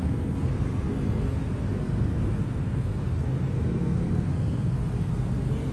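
Steady rumble of dense city road traffic, cars, trucks and motorcycles, heard from a footbridge above the road.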